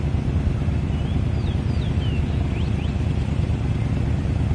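Wind buffeting the microphone: a steady low rumble, with a few faint high bird chirps in the middle.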